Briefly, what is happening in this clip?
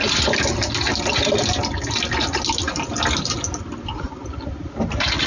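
Water pumped by a newly installed Whale Gusher foot pump gushing from the galley faucet into a stainless steel sink on its first run, coming in surges that swell and fade.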